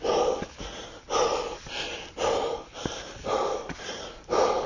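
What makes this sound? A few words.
breathing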